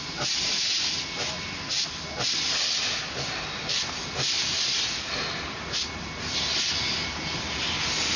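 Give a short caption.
Two steam locomotives, NSWGR 59 class 5917 and 32 class 3237, working together at low speed.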